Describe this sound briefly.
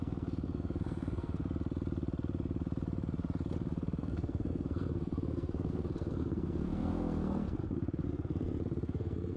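Honda CRF250RX dirt bike's single-cylinder four-stroke engine running steadily as it is ridden along a trail, heard close up from the rider's position.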